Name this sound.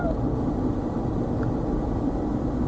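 cat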